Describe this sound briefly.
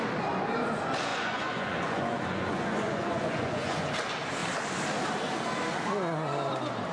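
Ice hockey game in play: overlapping voices of spectators and players calling and shouting throughout, with thuds and slams of puck, sticks and bodies against the boards.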